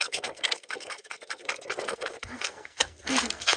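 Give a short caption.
Footsteps of a person running over dry ground and fallen leaves, a quick, irregular series of crunching steps, with the runner's hard breathing.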